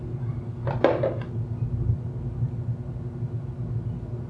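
A steady low hum, with one short knock about a second in as a plastic measuring jug of juice is set down on a wooden table.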